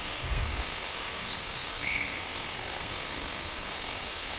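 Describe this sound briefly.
Blue-crowned trogon singing.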